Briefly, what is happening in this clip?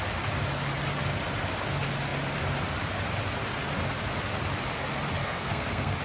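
Steady rushing of water pouring down a fountain cascade wall into a pool.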